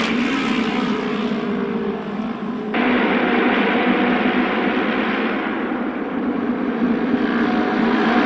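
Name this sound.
motorcycle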